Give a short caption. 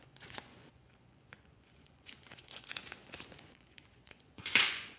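Plastic zip bag of slime being handled.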